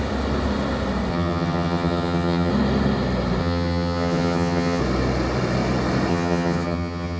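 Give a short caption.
JCB backhoe loader's diesel engine running steadily under load as the front bucket pushes soil, its pitch shifting a little as the load changes.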